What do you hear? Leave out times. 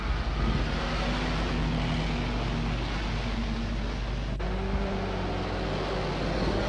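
Engines of 1930s-style motor vehicles, a car and a van ambulance of a rescue convoy, running as they pull away.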